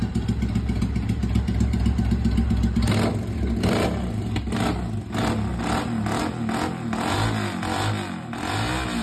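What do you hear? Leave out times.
Triumph motorcycle engine running steadily.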